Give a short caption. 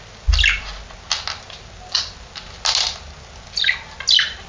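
Budgerigar chirping over and over.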